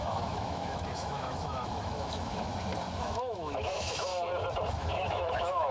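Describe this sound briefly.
Steady road and engine noise inside a moving car, with indistinct voices talking over it now and then.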